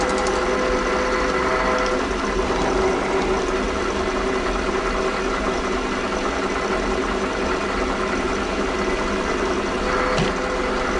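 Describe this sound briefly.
WM210V variable-speed bench lathe running steadily while turning a Delrin workpiece.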